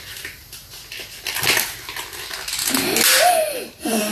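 Foil blind-bag wrapper crinkling as it is handled and worked open, with sharp crackles about one and a half seconds in and a louder one about three seconds in.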